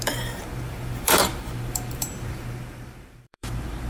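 A single sharp click about a second in, from the needle holder or suture scissors at the stitch on a dental model, over a low steady hum; the sound drops out briefly near the end.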